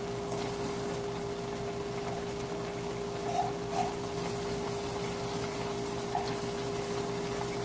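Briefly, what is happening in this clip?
Food simmering faintly in a wok over a steady kitchen hum, with a few light clicks and taps from a seasoning jar shaken over the pan.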